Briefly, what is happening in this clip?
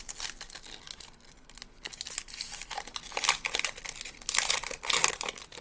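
Trading cards and their pack wrappers being handled: faint, irregular rustling and crinkling in short bursts, with light clicks.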